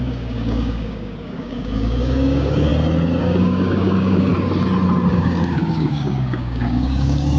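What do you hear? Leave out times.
Caterpillar D6R XL bulldozer's diesel engine working hard.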